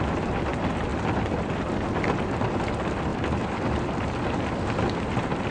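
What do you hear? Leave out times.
Steady rainstorm: a dense, even patter of raindrops falling without a break.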